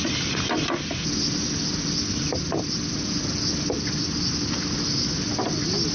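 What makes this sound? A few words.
insects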